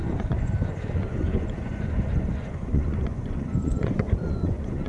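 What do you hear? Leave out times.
Wind rushing over the microphone of a selfie-stick camera in tandem paraglider flight: a steady low buffeting, with stronger gusts every so often.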